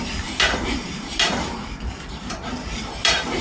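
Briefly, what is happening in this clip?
A fork stirring rice in a saucepan of hot water.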